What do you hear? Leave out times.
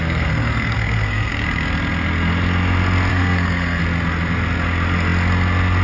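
Quad bike (ATV) engine running steadily under way.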